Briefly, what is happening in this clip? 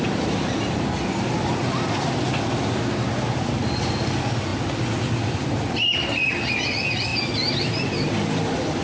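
Steady street traffic noise.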